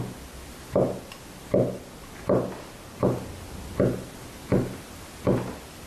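Chinese cleaver chopping down through a folded sheet of dough onto a wooden board, cutting it into strips: nine even knocks about three-quarters of a second apart.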